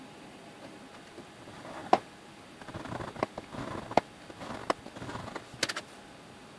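Short scraping strokes of a hand tool drawn along a steel ruler to score a thin metal strip, mixed with sharp clicks. The loudest click comes about two seconds in, and a quick cluster of clicks follows near the end.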